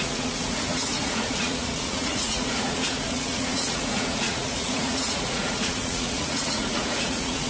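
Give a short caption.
Automatic tinplate paint can body production line running: a loud, steady din of machine hiss and hum, with faint repeated clicks from the can-handling turrets and conveyors.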